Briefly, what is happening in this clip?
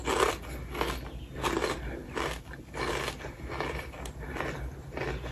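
A person chewing a thin Lay's potato chip.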